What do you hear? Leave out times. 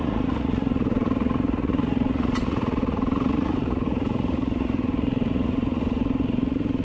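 Beta 500 dirt bike's single-cylinder four-stroke engine running under way, its pitch rising and falling a little with the throttle.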